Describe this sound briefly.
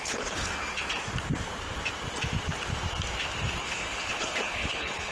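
TrainOSE Siemens Desiro electric multiple unit arriving and braking to a stop: its motor whine slides down in pitch as it slows, and a high-pitched brake squeal grows louder.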